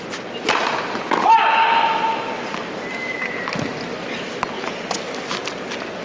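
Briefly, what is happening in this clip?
A tennis serve.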